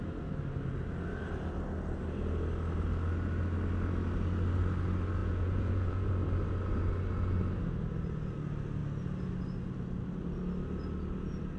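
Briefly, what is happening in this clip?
Steady engine hum and road noise from a vehicle on the move.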